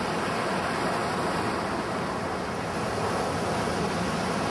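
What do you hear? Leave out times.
Sea waves breaking and washing up on a beach.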